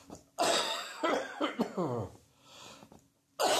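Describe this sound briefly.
A person coughing from spring allergies, in repeated fits of several coughs each, with short single coughs between the fits.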